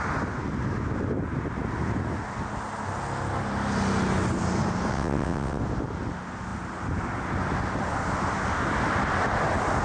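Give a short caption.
Steady outdoor noise of wind and motor traffic.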